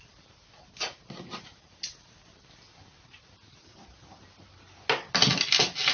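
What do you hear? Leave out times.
Plastic parts of a hot glue gun being handled and pulled apart, clicking and rattling: a few light clicks.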